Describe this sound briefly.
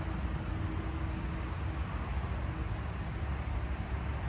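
Steady low rumble of distant traffic.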